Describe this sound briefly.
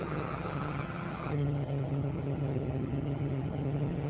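Large propane burner under a crawfish boil pot, burning with a steady, loud rush.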